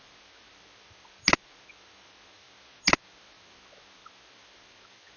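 Two sharp computer mouse-button clicks about a second and a half apart, each with a softer second tick right after it.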